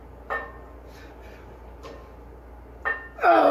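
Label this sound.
human breath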